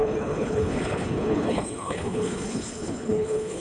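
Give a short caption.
A JR Kyushu 415-series electric train rolls slowly past over curved pointwork, its wheels clattering over rail joints with short high wheel squeals.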